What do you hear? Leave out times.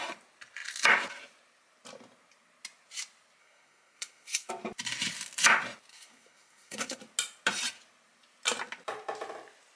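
Irregular clinks and knocks of kitchenware and ingredients being handled on a countertop.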